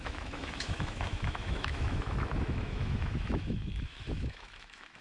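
Wind buffeting a helmet-mounted camera's microphone while a mountain bike rattles over a rough dirt trail, with many small knocks from the bike and tyres. The noise drops off sharply about four and a half seconds in as the bike slows.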